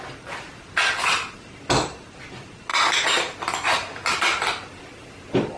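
Stainless steel Leatherman Surge multi-tool clinking and scraping against its brass belt holster: a run of sharp metallic clicks and short scrapes, loudest about two and a half and four seconds in.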